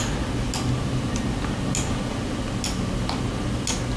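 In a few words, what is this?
computer mouse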